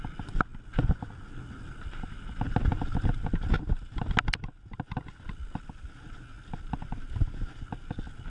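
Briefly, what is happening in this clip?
Mountain bike ridden fast down a dirt trail, heard from a camera worn by the rider: a constant rumble of tyres and frame over the rough ground, broken by frequent rattles and knocks as the bike hits bumps and roots.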